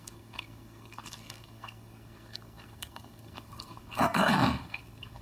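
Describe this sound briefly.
Close-miked chewing of a steak quesadilla dipped in spicy guacamole sauce: faint, with scattered small clicks and crunches of the crisp tortilla.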